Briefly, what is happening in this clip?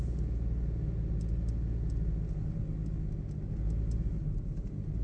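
Steady low rumble of engine and tyre noise inside a moving car's cabin.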